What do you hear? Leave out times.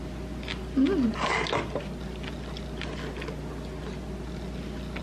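Kitchen handling sounds while frosting a cake.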